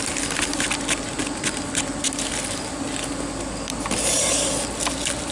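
Scattered light clicks and rustles from leaves being handled over a wicker basket of caught fish, with a faint steady hum underneath.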